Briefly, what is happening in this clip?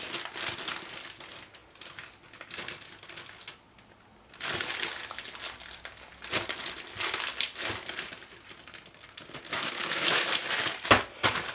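Plastic zip-top freezer bag crinkling in long stretches as frozen seasoning cubes are spooned into it and the bag is handled and closed.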